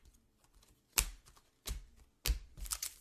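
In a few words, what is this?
card pack wrapper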